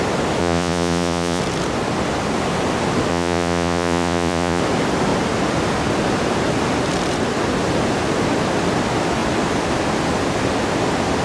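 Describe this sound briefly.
River water running steadily: an even, unbroken rush with no other distinct sound.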